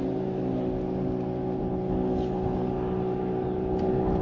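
A boat's motor running with a steady, even hum.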